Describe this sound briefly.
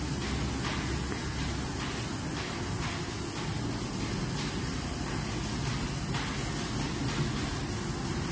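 Steady mechanical running noise from an automatic pallet stretch wrapping machine.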